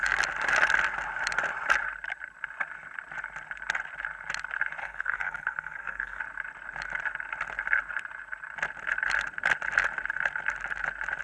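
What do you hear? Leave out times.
Mountain bike riding over a rough dirt track, heard close up.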